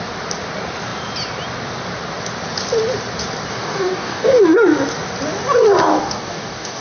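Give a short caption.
An animal calling.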